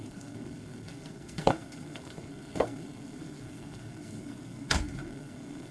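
The outside door being opened and shut: three sharp clicks and knocks from the latch and door, the last with a dull thump, over a steady low hum.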